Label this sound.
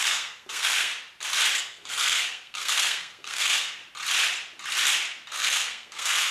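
swung strips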